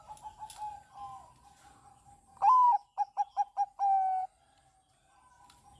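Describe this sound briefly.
Bangkok-type zebra dove (perkutut) singing.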